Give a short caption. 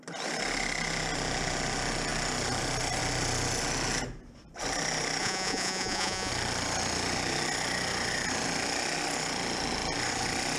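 Reciprocating saw cutting through a piece of scrap metal held in a bench vise. It runs in three stretches.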